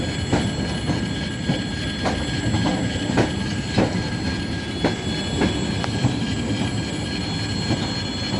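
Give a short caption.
ED4M electric multiple unit running past a station platform.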